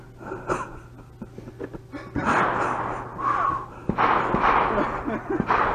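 Hard, wheezing laughter: loud breathy gasps in repeated bursts about a second apart, starting about two seconds in, with one short voiced squeak in the middle.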